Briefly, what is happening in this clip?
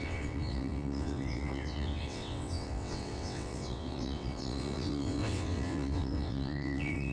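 Outdoor ambience: a steady low rumble with several small birds chirping and twittering throughout.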